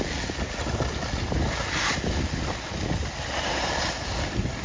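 Wind buffeting the microphone outdoors: a steady, gusty rushing rumble.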